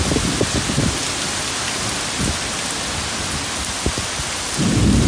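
Heavy rain falling in a thunderstorm: a steady rain hiss, with low rumbling that fades after about a second, and another low rumble of thunder starting about four and a half seconds in.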